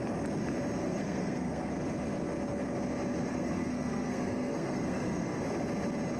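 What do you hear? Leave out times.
Steady cabin noise inside a Bombardier CRJ-200 regional jet descending on approach: the rush of airflow and the hum of its two rear-mounted General Electric CF34 turbofans, with a few steady tones running through it.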